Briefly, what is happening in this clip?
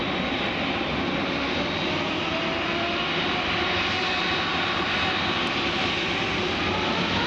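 Jet engines of a taxiing Boeing 747 freighter running: a steady broad rush with a high whine on top.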